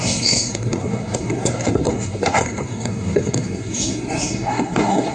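Spark plug wrench being fitted onto and worked against a scooter's spark plug: irregular sharp metal clicks and light scrapes, with a faint thin squeak in the second half.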